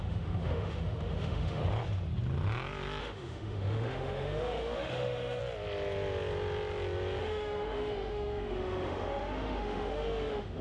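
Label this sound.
race car engine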